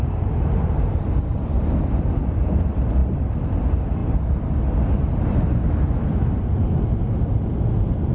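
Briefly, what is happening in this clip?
Steady low rumble and rush of a Shinkansen bullet train running at about 260 km/h, heard from inside the passenger cabin.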